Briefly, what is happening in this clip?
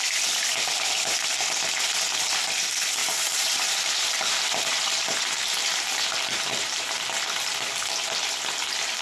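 Hilsa fish steaks shallow-frying in hot oil in a steel kadai: a steady sizzle full of small crackling pops, slowly dying down.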